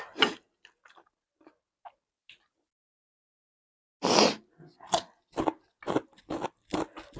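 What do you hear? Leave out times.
Close-miked eating sounds.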